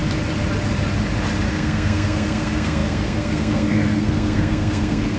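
A steady low-pitched mechanical drone, even and unchanging throughout, over a haze of background noise.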